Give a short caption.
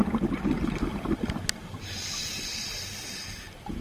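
Scuba diver breathing on a regulator underwater, five breaths: each a short hiss of the inhale through the demand valve.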